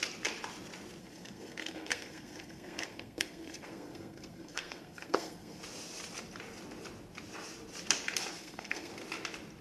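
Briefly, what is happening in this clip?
A sheet of white paper being folded and creased by hand: irregular rustling and crinkling, with short sharper crackles as the folds are pressed down.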